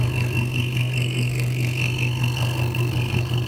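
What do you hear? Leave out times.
Hegner Multicut 2S scroll saw running steadily, its blade cutting fine pierce work in a small wooden block. Under the steady machine hum, a higher cutting sound comes and goes as the blade bites, dropping out briefly several times.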